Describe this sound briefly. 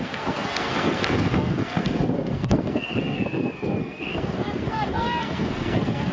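Busy outdoor swimming-pool din: crowd voices and splashing, with wind rumbling on the microphone.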